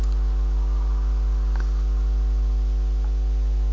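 Steady electrical mains hum: a low buzz with a stack of even overtones, unchanging throughout, with a couple of faint ticks.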